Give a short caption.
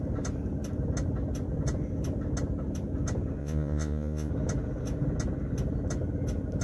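Low, steady rumble of road traffic and running engines.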